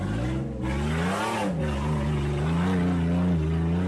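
Off-road 4x4's engine revving hard, its pitch rising to a peak about one and a half seconds in, then held high and wavering.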